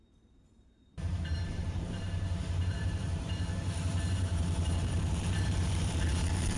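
BNSF diesel locomotives passing close by, a loud steady engine rumble with rail noise, cutting in abruptly about a second in after faint train sound.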